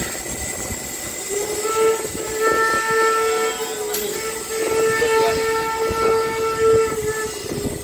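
Steam locomotive whistle blowing one long steady blast of about six seconds, starting about one and a half seconds in, over a constant hiss of steam.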